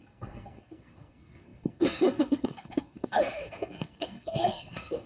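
A child laughing in short, choppy bursts, starting about two seconds in.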